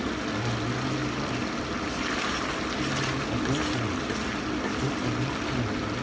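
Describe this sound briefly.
Penne and sausage simmering in a reducing broth gravy in a stainless steel skillet, a steady bubbling sizzle as the water boils off.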